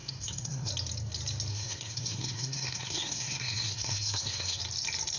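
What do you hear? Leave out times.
Stuffed bitter gourds (karela) sizzling as they fry in hot cooking oil: a steady hiss full of fine crackles.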